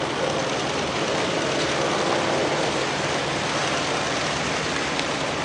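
Steady outdoor background noise, with a few faint clicks about one and a half, two and a half and four and a half seconds in.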